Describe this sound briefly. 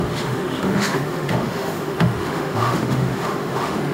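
Plastic spatula scraping and stirring a soft scramble of plant-based egg in a nonstick frying pan, with irregular light scrapes and taps.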